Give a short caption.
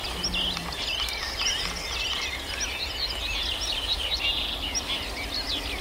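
Wild songbirds singing together, many short chirps and trills overlapping throughout, over a faint steady low rumble.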